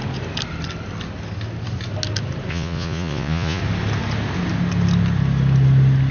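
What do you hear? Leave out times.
Cats eating dry kibble from plastic cups: scattered small crunching clicks of chewing and of the cups.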